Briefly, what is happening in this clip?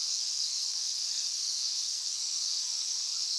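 Cicadas shrilling in a loud, steady, high-pitched chorus.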